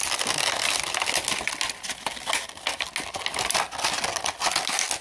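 Stiff clear plastic packaging crinkling and crackling in irregular sharp clicks as hands flex and pry it open.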